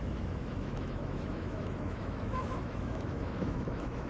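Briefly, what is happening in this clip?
Steady rush of wind and road noise in a moving car, heard from inside the car.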